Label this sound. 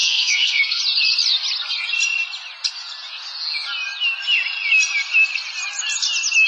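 animal chorus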